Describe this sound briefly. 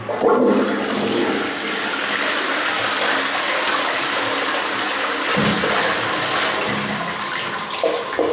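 Wall-mounted Armitage Shanks Melrose toilet flushing.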